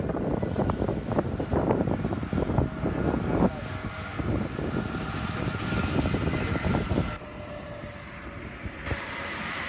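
Highway traffic noise from a coach driving along a toll road: a steady engine and tyre rumble with a faint steady tone over it. The level drops a little after about seven seconds.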